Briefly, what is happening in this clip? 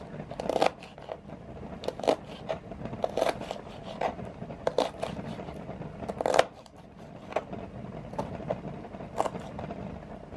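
Kitchen knife slicing vegetables on a plastic cutting board.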